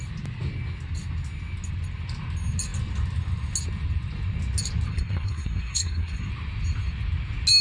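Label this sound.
reversing beeper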